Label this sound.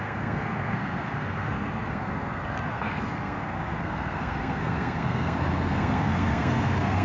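wind and traffic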